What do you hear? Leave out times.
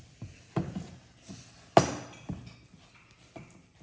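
Irregular soft knocks and taps of kitchenware being handled on a counter, about eight in all.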